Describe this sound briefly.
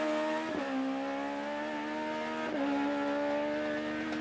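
Lamborghini Huracán Super Trofeo race car's V10 engine revving hard, its pitch climbing again and again through the gears and dropping at each shift.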